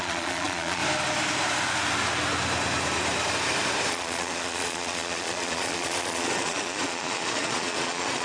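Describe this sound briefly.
Diesel train passing close through the station.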